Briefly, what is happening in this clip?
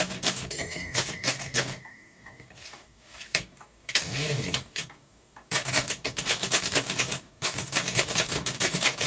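An 1892 Chicago No. 1 type-sleeve typewriter being typed on: quick runs of sharp keystroke clacks broken by short pauses.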